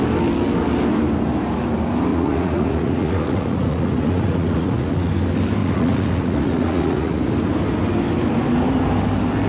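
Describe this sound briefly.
A field of BriSCA F1 stock cars racing, their V8 engines running hard together in a continuous loud drone, the pitches of different cars rising and falling as they accelerate and lift off.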